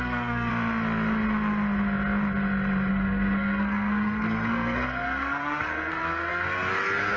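Yamaha R6's inline-four engine heard onboard: the revs sink as the bike slows and leans through a corner, then climb steadily as it accelerates out, with a short drop near the end at a gear change, over steady wind rush.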